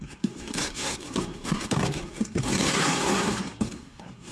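Packing tape being peeled and torn off a cardboard box, among scrapes and taps of cardboard being handled, with one longer rip about three seconds in.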